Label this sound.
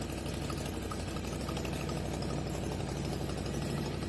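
motorcycle engine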